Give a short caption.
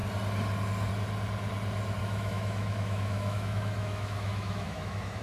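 New Holland E245 crawler excavator's diesel engine running steadily as it works.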